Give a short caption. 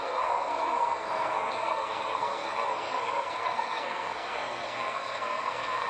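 HO-scale model train running on the layout track: a steady mechanical running noise of wheels and motor.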